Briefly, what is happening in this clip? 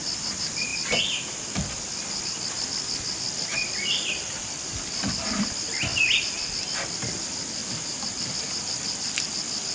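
Steady high-pitched chorus of chirring insects, with a pulsing trill that comes and goes.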